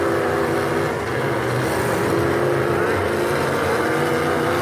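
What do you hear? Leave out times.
Demolition derby car engines running loud and revving, their pitch wavering up and down as the cars push against each other in the mud.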